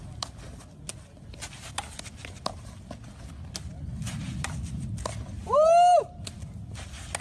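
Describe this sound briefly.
Baseball infield practice: scattered sharp clicks and knocks of baseballs being hit, hitting the dirt and popping into leather gloves, over low outdoor background noise.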